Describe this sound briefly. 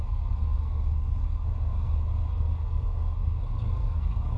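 Flight-deck noise of a Boeing 727 Super 27 at speed low over the runway: a loud, steady, low rumble of airflow and engines with a faint steady whine above it.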